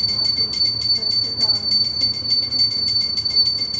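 Small brass puja hand bell rung rapidly and without pause, a steady high ring over a quick, even rattle of strikes.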